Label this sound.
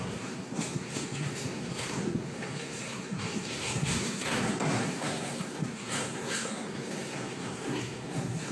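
knife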